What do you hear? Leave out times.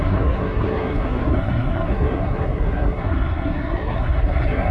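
Boeing 787-9 Dreamliner's GEnx turbofan engines: a broad jet rush as the airliner comes in to land and touches down.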